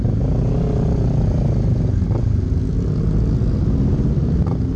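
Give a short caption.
Motorcycles riding in a group, their engines rising and falling in pitch as they accelerate and change gear, under heavy wind buffeting on a helmet-mounted microphone.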